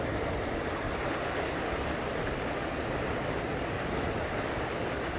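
Wind buffeting the microphone: a steady rushing noise with rumbling gusts underneath.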